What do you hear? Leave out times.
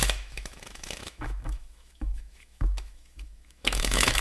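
A tarot deck being shuffled by hand.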